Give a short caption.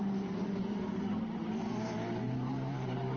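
Engines of a field of autocross cars racing on a dirt track.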